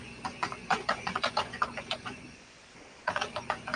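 Typing on a computer keyboard: a quick, uneven run of key clicks for about two and a half seconds, a short pause, then a brief burst of keystrokes near the end.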